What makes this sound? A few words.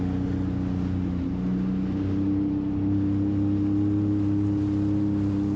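jet ski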